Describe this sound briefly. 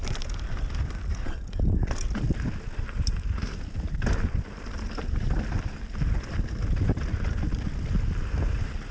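Mountain bike riding fast down a dirt singletrack: a low wind rumble on the microphone with tyre noise on dirt and rattles and knocks from the bike over roots and rocks.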